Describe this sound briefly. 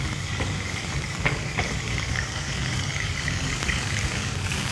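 Diced boneless chicken frying in a little oil in a pan: a steady sizzle.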